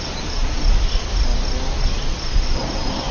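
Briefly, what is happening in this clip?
Crickets chirping in a steady, fast pulsing trill, faint, over a low rumble.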